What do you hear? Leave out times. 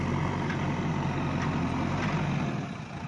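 Wired-remote toy wheel loader running.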